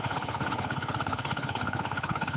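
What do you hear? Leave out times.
Mini rice combine harvester running while harvesting rice: its engine and cutting and threshing works make a steady mechanical sound.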